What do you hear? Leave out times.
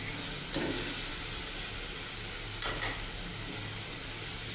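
Onion-tomato masala sizzling steadily in oil in a steel kadai, with a spatula clicking against the pan a few times.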